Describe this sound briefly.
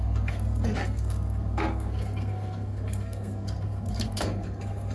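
Wet boiled pork chunks handled and set down on a wire grill rack: a few soft squishy touches and light clicks, over a steady low hum.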